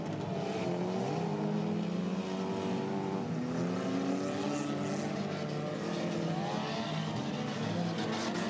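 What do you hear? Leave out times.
Several stock car engines running hard on a dirt track, their overlapping pitches rising and falling as the cars accelerate, lift and change gear.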